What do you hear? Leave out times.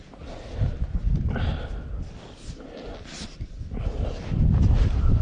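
Footsteps on grass and the rustle and clicks of a nylon long net and its stake being handled, with gusts of wind rumbling on the microphone.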